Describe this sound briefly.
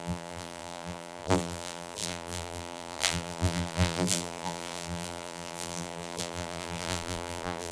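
Scattered short knocks and clicks.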